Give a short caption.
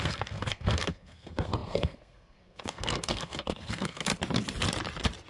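Packaging of a mystery bag of sweets being handled and opened, crinkling and tearing in long stretches broken by a few short pauses.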